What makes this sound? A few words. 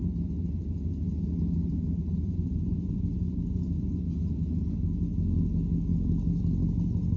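truck engine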